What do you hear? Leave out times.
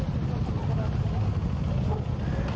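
Many motorcycles running together at low speed, a steady, loud, low-pitched din of engines with no single bike standing out.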